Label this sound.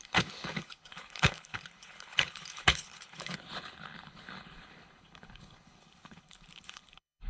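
ice axe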